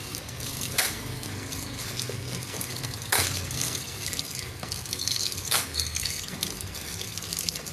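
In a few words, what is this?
hose water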